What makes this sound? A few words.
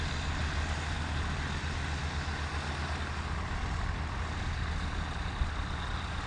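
aircraft tug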